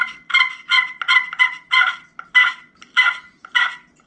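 Glass turkey pot call worked with a striker, playing a run of about a dozen short yelp notes, quick at first and slowing toward the end.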